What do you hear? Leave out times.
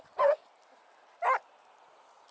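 A pack of hare-hunting hounds giving tongue as they work a hare's scent trail.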